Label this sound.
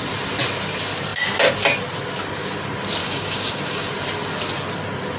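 cookware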